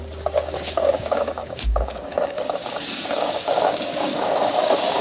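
Plastic toy car's wheels rolling over a hard floor as it is pushed by hand, making a light, irregular rattling patter.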